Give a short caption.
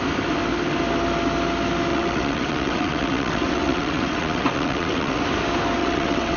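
Mahindra Earthmaster backhoe loader's diesel engine running steadily as the backhoe digs and swings soil.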